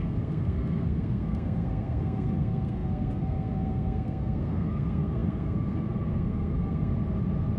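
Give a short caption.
Steady cabin noise inside a Boeing 777-300ER descending on approach with its landing gear down: a low rumble of airflow and engines, with two steady hum tones that come and go.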